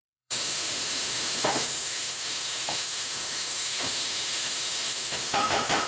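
Diced beef sizzling in a pot with onions, garlic and carrots as it starts to brown, with a spoon stirring and scraping through it now and then. The sizzle cuts in suddenly just under half a second in.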